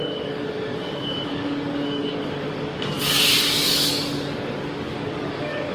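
Chennai Metro train standing at the platform, with a short warning beep repeating about once a second as its doors close. About three seconds in comes a loud hiss of air lasting about a second, over a steady low hum.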